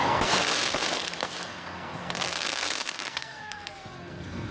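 Consumer aerial fireworks going off: a few sharp reports in the first second and a half, then a brief burst of dense crackling a little over two seconds in, with the noise thinning out toward the end.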